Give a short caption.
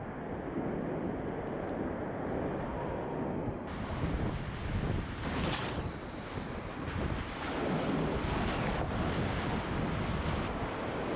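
Whitewater rapids rushing loudly around a kayak, heard close up from a camera on the boat.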